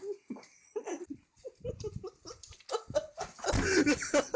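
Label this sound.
laughter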